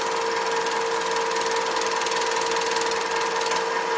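Super 8 film projector running: a steady, rapid mechanical clatter from the film-advance mechanism over a steady whine.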